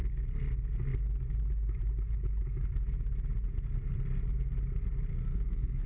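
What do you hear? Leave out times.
Motorbike riding slowly through city traffic: its engine runs steadily, with a constant low rumble of the ride on the front-mounted camera's microphone.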